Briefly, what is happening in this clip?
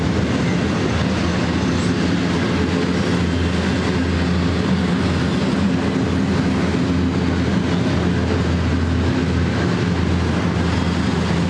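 Double-stack intermodal freight train's loaded well cars rolling past: a steady, even noise of steel wheels on rail and rattling cars.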